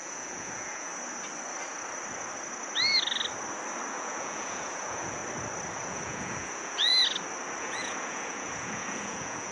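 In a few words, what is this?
animal call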